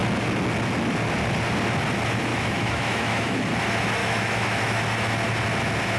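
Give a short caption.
Flexwing microlight trike's engine and propeller, running steadily at low power.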